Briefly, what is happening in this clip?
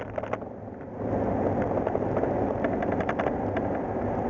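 Cab interior of a 1987 Ford Ranger pickup with its 2.9 L Cologne V6 at road speed: steady engine, road and wind noise, with frequent small clicks and rattles.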